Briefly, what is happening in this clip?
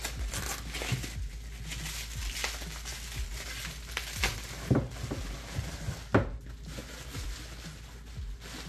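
Plastic bubble wrap crinkling and rustling as it is pulled off a coiled charging cable and its controller, with irregular sharp crackles.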